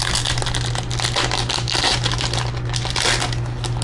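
Foil trading-card pack wrapper being torn open and crinkled by hand, a run of irregular crackling rustles with a few louder crinkles.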